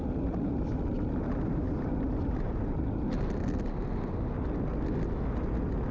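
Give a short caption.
Steady wind buffeting on the bike-mounted camera's microphone, mixed with the road bike's tyres rolling on asphalt at speed.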